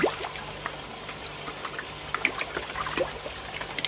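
Koi splashing and slurping at the water surface as they feed on floating pellets: a burst of splashes just at the start, then scattered plops and gulps, over a steady low hum.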